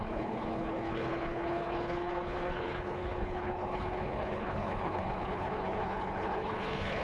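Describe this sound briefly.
HSV Clubsport race car's V8 engine, heard from inside the cabin, running hard under load, its pitch climbing through the revs and dropping back at several gear changes.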